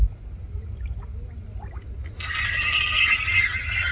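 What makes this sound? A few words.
fishing reel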